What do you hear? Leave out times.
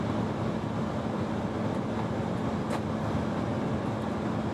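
Steady cabin noise of an Embraer 170 airliner in flight: its GE CF34 turbofan engines and the airflow over the fuselage, with a steady low hum underneath.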